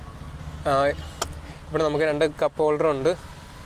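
A steady low hum of the car running, heard from inside the cabin, under short bursts of a man's speech about a second in and again in the second half.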